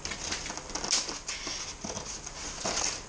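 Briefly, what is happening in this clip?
Scissors cutting through packing tape on a cardboard box: irregular snips, clicks and crinkles of tape and cardboard.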